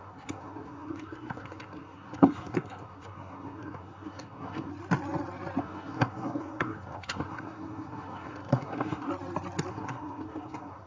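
A steady low buzz fills the barn owl nest box, with scattered clicks, taps and scuffs as the owls shift about on the nest floor close to the microphone. There is one sharp knock about two and a half seconds in and another about eight and a half seconds in.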